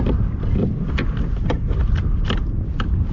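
Wind buffeting the microphone as a steady low rumble, with a string of irregular sharp knocks and slaps, about two or three a second, from handling on the kayak.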